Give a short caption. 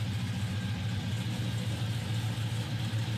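GM LS1 5.7-litre V8, freshly swapped into a Datsun 240Z and on its first run, idling steadily with no revving.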